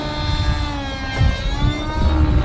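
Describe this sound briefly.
RC nitro helicopter's O.S. 55 HZ-R glow engine with tuned pipe running at high, governed rpm under rotor noise as it flies aerobatics. Its pitch slides up and down as it moves.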